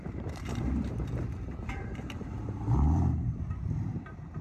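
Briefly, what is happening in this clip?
Lifted pickup trucks driving over a collapsed metal canopy tent frame to flatten it, their engines revving in several bursts, with sharp crunches and rattles of the bent tubing in between.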